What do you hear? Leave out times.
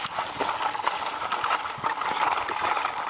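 Yellow plastic toy car pushed over dry leaf litter, mulch and gravel: a steady run of crunching and clattering, many small irregular clicks.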